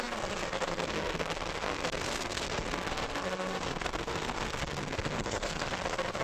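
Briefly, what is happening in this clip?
Realacc X210 FPV racing quadcopter's electric motors whining, the pitch rising and falling constantly with the throttle, over a steady hiss.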